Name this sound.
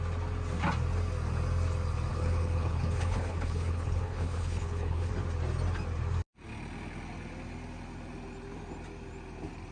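backhoe loader engine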